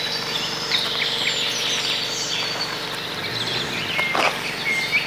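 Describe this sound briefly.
Birds singing in dense woodland, many short chirps and whistles overlapping.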